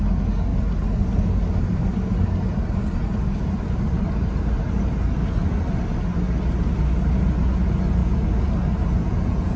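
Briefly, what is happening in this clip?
A car driving, heard from inside the cabin: engine and tyre noise as a steady low rumble.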